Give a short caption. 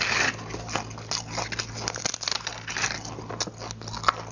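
Close-miked crunching and chewing of crispy fried seaweed chips (gim-bugak), one crisp bite after another, over a steady low hum.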